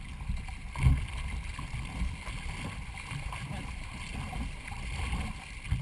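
Two-person racing canoe under way: paddle strokes in a steady rhythm, low thumps about once a second, over water rushing along the hull.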